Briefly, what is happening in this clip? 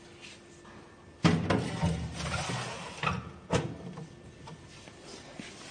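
Plastic reagent bottles being set down and slid on the stainless-steel shelf of a tissue processor's reagent cabinet.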